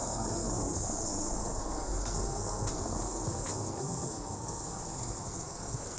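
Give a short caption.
Model railway train running along the track, its motor and wheels growing louder as it approaches, with a few sharp clicks along the way.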